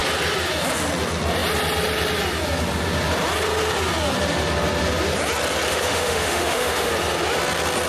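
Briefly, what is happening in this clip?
Several car engines revving and driving past, their pitches rising and falling over one another, over a steady low rumble.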